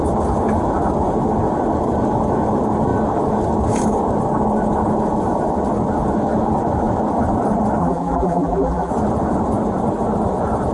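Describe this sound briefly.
Road and engine noise inside a moving patrol car's cabin: a steady low rumble with a faint hum, and a few faint clicks.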